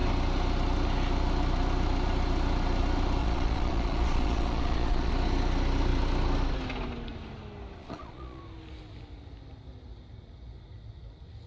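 Car engine idling close by, then switched off about six and a half seconds in; a whine falls in pitch and fades over the next few seconds as it runs down, leaving quieter background with a couple of faint short chirps.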